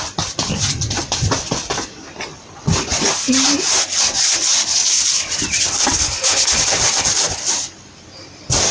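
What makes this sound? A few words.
paintbrush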